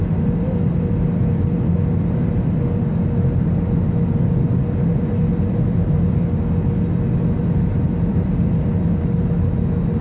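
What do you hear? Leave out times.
Airbus A320 cabin noise on final approach and landing: a steady rush of engine and airflow with a continuous hum, unchanged in level as the jet comes down onto the runway.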